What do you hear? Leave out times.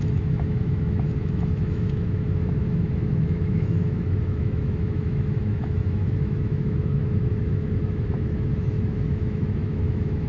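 Cabin noise of a Boeing 787-8 climbing out: a steady low rush of engines and airflow.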